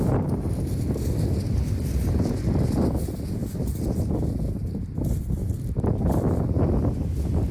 Soundscapes > Nature
windy brighton beach
windy windy windy